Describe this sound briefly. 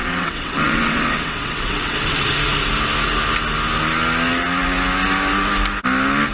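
Kawasaki KX250F's single-cylinder four-stroke engine accelerating hard through the gears, the pitch climbing and dropping back at each shift, over and over.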